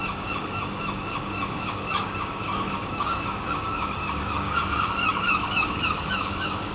Brighton - Early Morning Seagulls
Seagulls, an early morning natural alarm clock
England, United Kingdom, 2 March 2011